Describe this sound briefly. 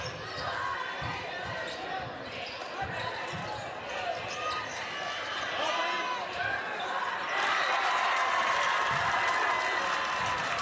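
A basketball being dribbled on a hardwood gym floor, short repeated thuds under the murmur of a crowd in a large echoing gym.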